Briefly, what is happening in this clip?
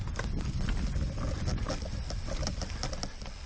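Mountain bike riding down a rough dirt forest trail: tyres rumbling over the ground and roots, with the bike rattling and knocking over the bumps and wind on the microphone.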